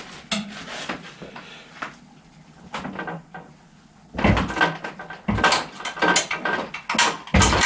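Metal tools and parts clattering and knocking as they are handled at a workbench. A few scattered knocks come first, then a busy run of clinks and rattles in the second half.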